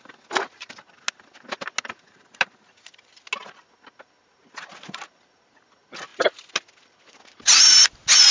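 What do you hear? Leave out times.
A handheld drill boring pin holes into a hardwood chair frame in about a dozen short, loud pulses of the trigger, each with a high whine, after a few light clicks and knocks of bar clamps being handled.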